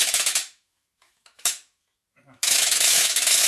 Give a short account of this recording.
Dźwięki nagrane w ramach projektu: "Dźwiękohistorie. Badania nad pamięcią dźwiękową Kaszubów." The sounds recorded in the project: "Soundstories. Investigating sonic memory of Kashubians."